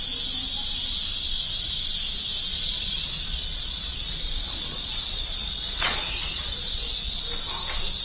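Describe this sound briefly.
Steady high insect chorus, like crickets.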